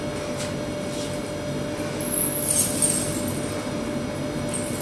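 A dancer's coin hip scarf jingling faintly a few times as she moves, over quiet room tone with a faint steady hum.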